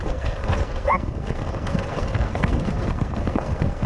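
Mountain bike rolling down a loose rocky gravel track: tyres crunching and the bike rattling over stones in a steady clatter of small knocks, with wind rumbling on the microphone. A short rising squeak about a second in.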